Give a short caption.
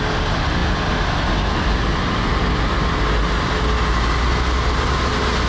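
Large coach bus idling.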